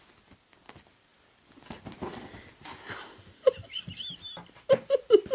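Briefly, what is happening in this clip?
Bedsheets rustling and swishing in bursts as they are pulled about while a bed is made and a cat pounces on them, with a few small knocks.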